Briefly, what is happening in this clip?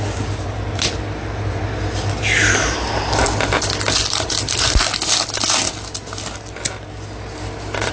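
Foil hockey card pack wrappers crinkling and tearing as packs are cut open, with scattered clicks of cards being handled.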